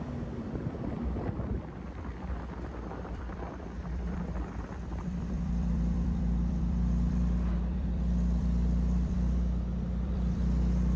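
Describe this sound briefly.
Heavy truck's diesel engine pulling uphill, heard from inside the cab as a steady low drone over road noise.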